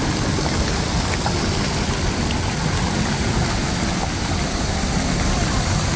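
Busy street ambience: a steady rumble of passing traffic with indistinct voices of people nearby.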